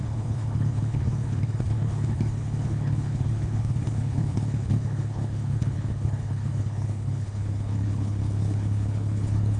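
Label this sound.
motorcycle engine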